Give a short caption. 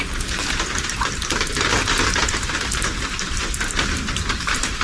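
Steady rain falling, with many separate drops striking close by.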